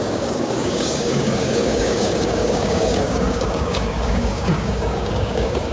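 Bachmann large-scale James the Red Engine model train running on G-scale track: a steady hum of the motor and wheels rolling on the rails, with a few light clicks about halfway through.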